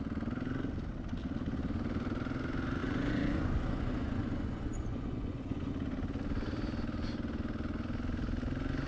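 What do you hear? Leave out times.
Husqvarna FE 501 supermoto's single-cylinder four-stroke engine running under way.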